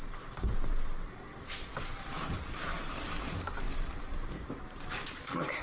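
Handling noise from a large drawing board being shifted and propped up: a low bump under a second in, a couple more knocks, and a short run of scrapes and clicks near the end.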